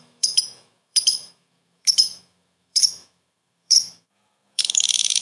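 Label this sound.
lovebird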